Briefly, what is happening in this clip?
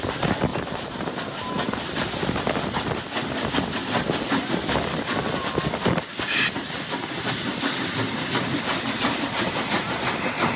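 Two steam locomotives working at speed side by side, the C36 class 4-6-0 3642 on the adjacent track and 3016 at the head of the train: rapid exhaust beats over a steady hiss of steam and the clatter of wheels on rail.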